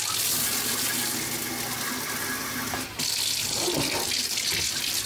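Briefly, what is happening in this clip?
Water running from a newly installed pull-down kitchen faucet into a stainless sink on its first test run.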